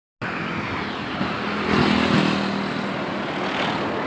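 Road traffic noise: vehicle engines and tyre rumble, with one engine growing louder around two seconds in.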